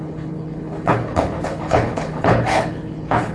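Chef's knife chopping green onions on a cutting board: about seven sharp knocks of the blade on the board at an uneven pace, starting about half a second in.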